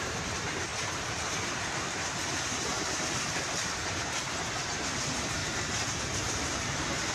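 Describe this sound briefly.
A passenger train's locomotive horn sounds two long blasts.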